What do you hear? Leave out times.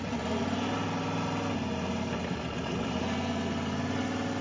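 Rock bouncer's engine idling with small revs.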